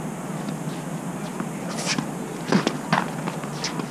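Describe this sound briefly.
Tennis racket striking the ball on serves.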